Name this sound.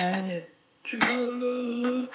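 utensil on bowl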